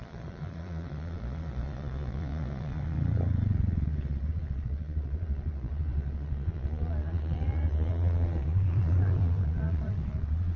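Motor scooter engine running as the scooter rides up the lane, getting louder as it comes closer, with a brief thump about three seconds in.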